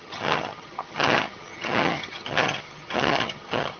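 A round display turntable being turned by hand in short pushes, giving about six faint, soft rubbing sounds evenly spaced.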